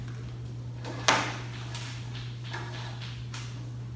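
Chalk striking and scraping on a blackboard in short strokes: one sharp knock about a second in, then a few fainter ticks, over a steady low hum.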